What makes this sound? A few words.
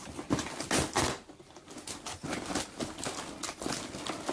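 packaging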